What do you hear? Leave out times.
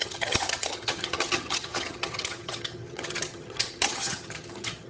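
Crinkling and rustling of paper and plastic packaging being handled, with many quick crackles and taps throughout, as stationery notebooks are taken out and looked over.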